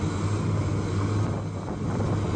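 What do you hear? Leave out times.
Heavy diesel engine of a large Caterpillar hydraulic excavator running steadily under working load, a deep even drone.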